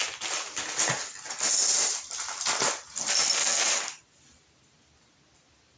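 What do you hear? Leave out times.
A handful of clear acrylic crystal gem stones being handled and set down on a hard countertop: three short bursts of rattling and rustling.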